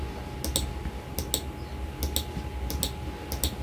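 Computer mouse clicking: faint sharp clicks in close pairs, about five pairs spread through these few seconds, as listing pages and photos are clicked through.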